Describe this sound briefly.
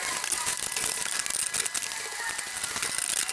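A sheet of foam being handled and pushed against a sheet-steel battery box: a run of light, scratchy rustles and scuffs.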